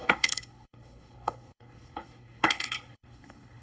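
Small hard-wax beads dropping into an empty aluminium wax-warmer pot, clinking and pinging off the metal in three short groups, over a faint low hum.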